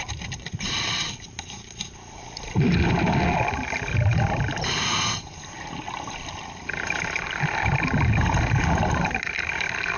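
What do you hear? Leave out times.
Scuba diver breathing through a regulator underwater.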